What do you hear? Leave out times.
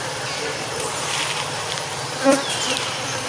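Steady high-pitched buzzing of forest insects.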